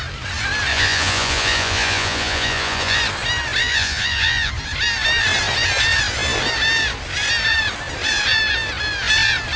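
Many birds calling at once: short, nasal, arched notes, several a second and overlapping, over a steady low rumble.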